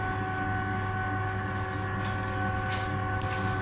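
EBMpapst RG148 gas-boiler blower fan running steadily under its repaired, processor-updated controller board: an even whine of several steady tones over a low hum, with two brief clicks about three seconds in. The fan is modulating smoothly.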